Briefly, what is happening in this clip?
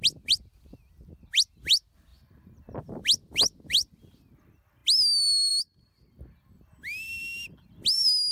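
Shepherd's whistle commands to a working sheepdog.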